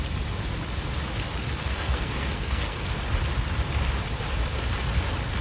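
Outdoor fountain jet in a pool spraying and splashing steadily, heard as an even hiss, under a fluctuating low rumble of wind buffeting the microphone.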